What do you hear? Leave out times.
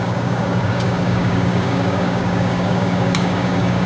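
Steady hum of a running appliance motor, like a fan, with an even hiss over it and a handful of sharp clicks scattered through.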